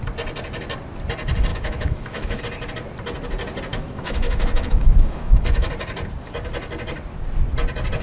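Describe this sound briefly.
Scratch-off lottery ticket being scratched: quick rough scraping strokes in short runs with brief pauses, with dull low bumps now and then.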